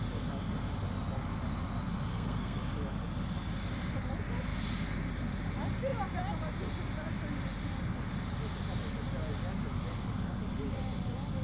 Vasaknos, Lithuania, helicopter
helicopter leaving Vasaknos' manor
7 November 2020, 15:45